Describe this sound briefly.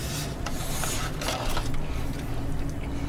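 Eating sounds: chewing, with chopsticks and a spoon clicking and scraping against plastic takeout containers.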